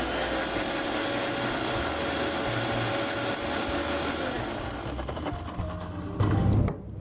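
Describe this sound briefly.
Electric mixer grinder with a steel jar running, grinding cucumber, onion and mint with a little water into a paste.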